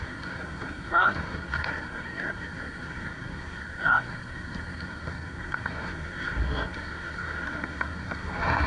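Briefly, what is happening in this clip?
Wind and water around a small fishing boat, with rustling and knocks of gear and gloved hands being handled on board.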